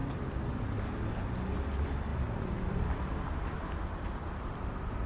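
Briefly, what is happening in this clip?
Low, steady engine rumble with a hum that shifts in pitch.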